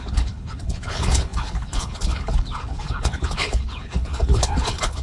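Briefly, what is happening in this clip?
Two dogs panting as they pull on rope tug toys, with scattered short scuffs and clicks of the tugging.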